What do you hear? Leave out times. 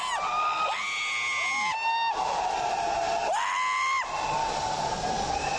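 Repeated horn-like blasts over steady crowd noise.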